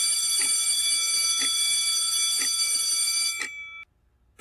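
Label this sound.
clock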